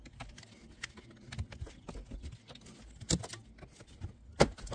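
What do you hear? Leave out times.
Scattered light clicks and taps of a metal pick prying at a fastener clip on a car's underbody splash shield, several separate sharp ticks with quiet between them.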